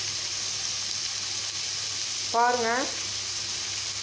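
Sliced green capsicum and onion sizzling steadily in oil in a metal kadai, an even frying hiss. One short voice sound cuts in about two-thirds of the way through.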